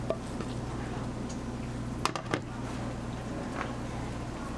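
A spatula scraping fried rice out of a frying pan onto a ceramic plate, with a few sharp clinks, two of them close together about two and a half seconds in, over a steady low hum.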